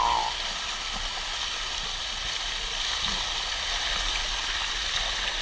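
Water from a pool's rock waterfall pouring and splashing steadily into the pool. At the start, the tail of a loud pitched sound fades away.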